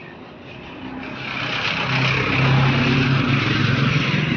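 Small motorcycle passing close by: its engine drone grows louder over the first two seconds, then holds strong until it eases a little near the end.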